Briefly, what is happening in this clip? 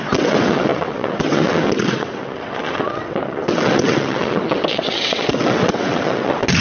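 Fireworks: a battery of aerial shells firing in quick succession, with many sharp bangs over a dense, continuous crackle of bursting stars.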